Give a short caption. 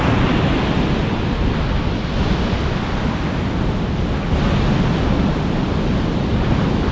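Waves breaking and washing on a beach, mixed with wind buffeting the microphone: a steady, rumbling noise that swells and eases a little.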